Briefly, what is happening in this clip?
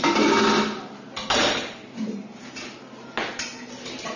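Stainless-steel pots, a pressure cooker and utensils clanking and clinking as they are handled at a kitchen counter and stove.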